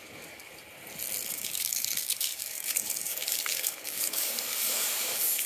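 Water jetting from a hose into a plastic bucket of soapy water, splashing and foaming over onto wet pavement; the spray gets louder about a second in.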